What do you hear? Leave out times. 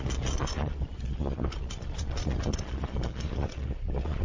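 Mountain bike descending a dirt trail at speed: wind buffeting the microphone, tyres rolling over dirt and rocks, and the bike rattling with frequent sharp clicks and knocks.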